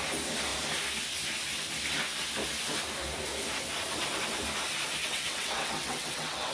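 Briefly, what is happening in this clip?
Pet grooming blow dryer blowing air through its hose nozzle onto a wet dog's coat: a steady, noisy rushing hiss.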